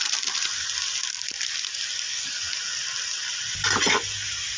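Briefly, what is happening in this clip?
Takway (taro runners) frying in a metal cooking pot with a steady sizzle.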